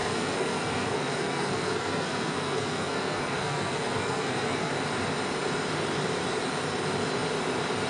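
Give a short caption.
Oxy-fuel torch flame hissing steadily while it preheats cast iron before welding.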